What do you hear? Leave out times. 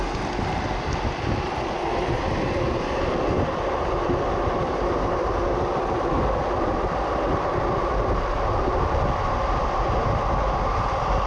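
Drift trike running fast downhill on asphalt: a steady rolling rumble from the wheels on the road, with wind rushing over the handlebar-mounted microphone.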